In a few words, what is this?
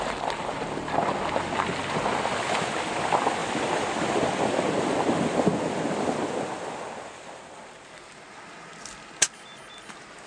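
car splash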